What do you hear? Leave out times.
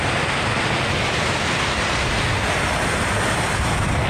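Steady rushing noise: wind buffeting the microphone of a camera on a moving bicycle, blended with running water from rock waterfall cascades.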